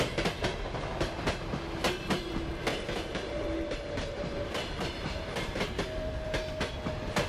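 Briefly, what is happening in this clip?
Passenger coaches of a long-distance train rolling past at close range: steady rolling noise with the wheels clattering in dense clicks over the rail, and now and then a faint whine.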